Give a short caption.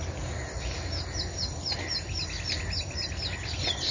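Steady high-pitched insect buzz, with small birds chirping in fast runs of short notes over it for most of the stretch.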